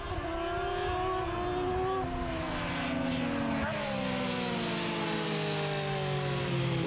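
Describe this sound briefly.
Foggy Petronas FP1 racing motorcycle's three-cylinder engine running hard on track.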